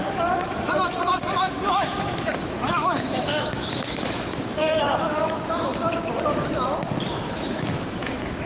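Players calling and shouting to each other across a hard court during a football game, with sharp knocks of the ball being kicked, the loudest about six and a half seconds in.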